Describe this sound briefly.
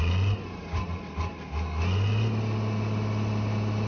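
Engine sound of a heavy vehicle.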